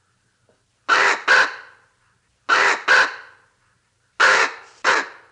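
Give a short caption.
Birds calling.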